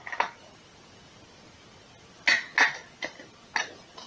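A few sharp clicks and knocks from a small thin plastic cup as a bouncy ball is pushed down into it: a short cluster soon after the start, two louder clicks a third of a second apart about halfway through, then two fainter ones.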